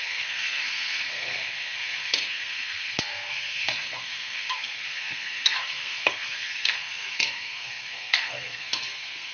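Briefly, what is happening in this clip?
Raw chicken pieces sizzling in hot oil with garlic and onion in a wok, while a metal spatula scrapes and clinks against the pan.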